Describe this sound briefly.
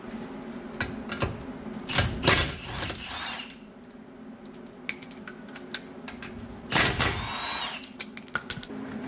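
Hand tools and metal brake parts clinking and clattering as a rear disc brake caliper bracket and caliper are handled and fitted, with a few louder bursts of tool noise over a steady low hum.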